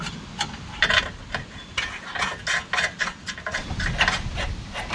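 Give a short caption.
Irregular light clicks and rubbing of a small screw and metal parts being handled and fitted by hand at a lawnmower engine's shroud, over a low handling rumble.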